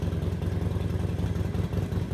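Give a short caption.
Harley-Davidson Sportster Forty-Eight's air-cooled 1200 cc V-twin idling, with several blips of the throttle.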